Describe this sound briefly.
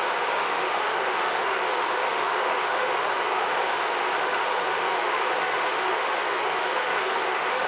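Steady whirring hiss with a faint constant hum, fan-like and unchanging throughout.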